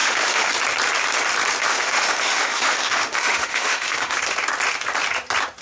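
A small seated audience applauding, the clapping dense at first and dying down to a few scattered claps near the end.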